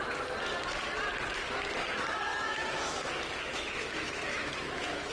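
Audience in an auditorium clapping steadily, with murmuring voices mixed in.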